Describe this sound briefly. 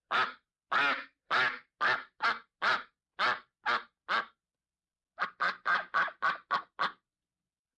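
A duck quacking in repeated runs of short quacks.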